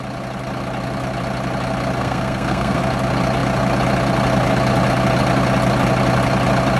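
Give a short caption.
Engine of an emergency vehicle idling, a steady hum with constant tones.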